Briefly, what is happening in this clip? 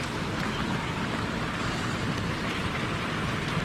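Steady rush of flowing river water, with the splashes of a hooked musky thrashing at the surface.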